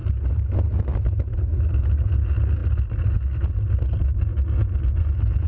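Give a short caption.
Soapbox cart rolling fast over asphalt: a loud, steady low rumble of the hard wheels and rattling body, with a few sharp knocks from bumps.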